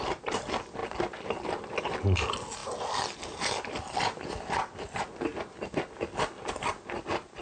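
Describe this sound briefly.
Close-miked biting, crunching and chewing of crispy breaded cheese-stuffed pork cutlet.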